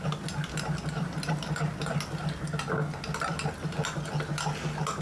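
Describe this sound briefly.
Wire whisk beating a thick batter in a cut-glass bowl: quick, irregular clicks and taps of the wires against the glass, over a steady low hum.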